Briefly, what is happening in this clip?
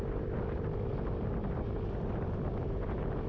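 Strong wind buffeting the microphone over a steady motor drone.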